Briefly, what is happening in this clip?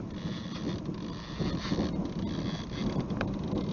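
Low, steady rumble of wind and river water around a small boat, with patches of water hiss that come and go and two light clicks.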